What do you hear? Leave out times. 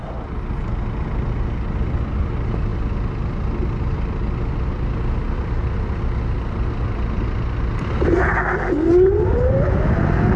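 Wind and road noise from a Kugoo G-Booster electric scooter riding along a city road, heard from a camera beside its front wheel, with traffic around.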